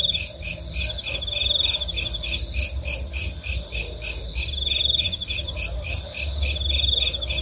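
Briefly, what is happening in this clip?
Night insect chorus of crickets and belalang kerek. A steady high trill runs throughout.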